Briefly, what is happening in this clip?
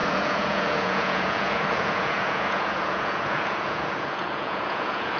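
Diesel engine of a heavy fire-service rescue truck running as it drives past below, mixed with the steady noise of road traffic.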